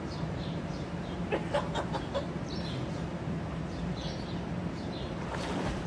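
Small birds chirping again and again. Pool water splashes and sloshes about one and a half seconds in and again near the end, over a steady low hum.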